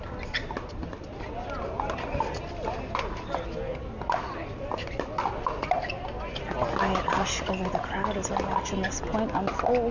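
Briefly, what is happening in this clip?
Pickleball paddles striking a plastic pickleball during rallies: sharp pocks at irregular intervals, some in quick succession, with people talking at times.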